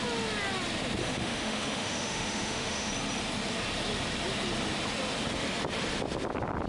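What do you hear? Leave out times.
Steady road and wind noise inside a moving car's cabin, driving on a rough rural road.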